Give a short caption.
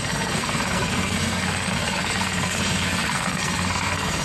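Syton AH130 ultralight helicopter, powered by a Solar T62 turbine, heard from a distance with its rotor beating steadily as it moves low over the ground.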